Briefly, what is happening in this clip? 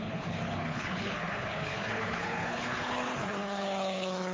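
WTCR touring cars with turbocharged 2.0-litre four-cylinder engines passing at racing speed one after another, each engine note climbing in pitch through a gear and dropping at the upshift.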